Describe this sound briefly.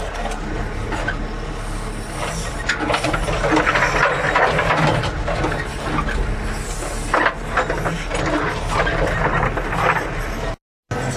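JCB 3CX backhoe loader's diesel engine running steadily in the cab while the backhoe digs, with bouts of rattling and scraping as the bucket works through stony soil.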